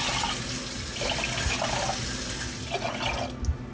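Water pouring from a glass measuring cup into a speckled enamel pot of dry rice, a steady splashing pour of about three and a half seconds that tails off near the end.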